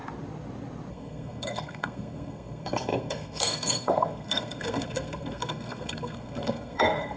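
Stirring a thick peanut dressing in a glass bowl: a run of quick clinks and wet scraping against the glass, with a sharp clink about six and a half seconds in. A few small clicks come about one and a half seconds in.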